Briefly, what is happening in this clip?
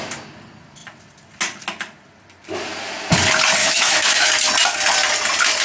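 Bramidan 4-X30 vertical baler's hydraulic press plate crushing a load of steel tin cans.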